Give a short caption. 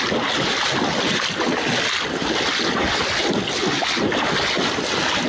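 Floodwater from heavy rain rushing fast past the bank, a steady noisy rush, with wind buffeting the microphone in low thumps.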